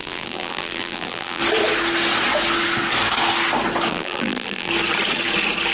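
Whey sloshing and splashing as it is poured off and drawn out of a cheese vat through a sieve, with a faint steady hum underneath; the sound cuts off abruptly near the end.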